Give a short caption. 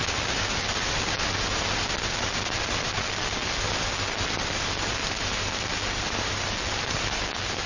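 Steady hiss with a low hum and scattered sharp clicks and pops at irregular times: the surface noise of an old film transfer that carries no recorded sound.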